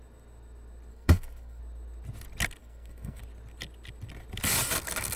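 Handling noise on a laptop's built-in microphone: a sharp knock about a second in, a few lighter taps and clicks, then a loud scraping rustle near the end.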